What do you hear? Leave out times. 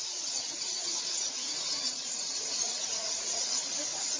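Dense, continuous high-pitched chatter of a huge roosting colony of Geoffroy's rousette fruit bats, thousands of squeaks merging into one hiss-like din.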